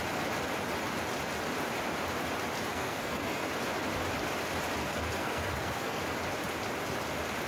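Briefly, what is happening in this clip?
Steady rain falling on palm foliage and a wet, puddled concrete yard, an even hiss that holds at one level.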